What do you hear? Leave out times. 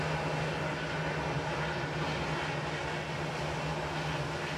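Airbus A220-300 jet engines, two Pratt & Whitney PW1524G geared turbofans, at takeoff power: a steady loud jet noise with a low hum and a few held tones, slowly fading as the airliner lifts off and climbs away.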